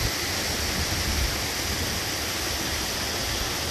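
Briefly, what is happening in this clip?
Small waterfall pouring off a rock cliff onto a stony beach.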